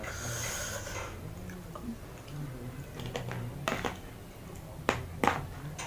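Eating sounds: a metal spoon and fork clicking and scraping against a plastic plate while noodles are stirred and lifted, with a few sharp clicks and two short hissy bursts of breath or slurping.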